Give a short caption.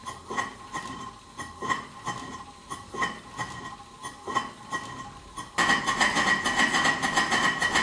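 1923 R. Wolf steam engine running, with a steady steam hiss and even, rhythmic beats.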